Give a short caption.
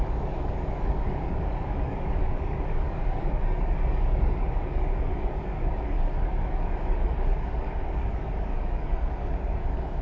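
Interior running noise of an MTR East Rail Line R-Train electric multiple unit in motion, heard inside the car by the doors: a loud, steady rumble of wheels on rail with no break.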